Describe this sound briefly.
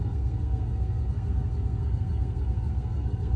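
GE C36-7 (ND5) diesel locomotive's 16-cylinder engine idling with a steady, deep pulsing rumble.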